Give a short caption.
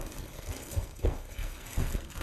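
Clear plastic shrink-wrap being pulled off a cardboard box of trading cards, crinkling and crackling.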